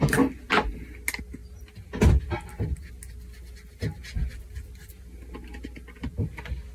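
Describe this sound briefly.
Scattered sharp knocks and clicks of someone moving about and handling things in a small room.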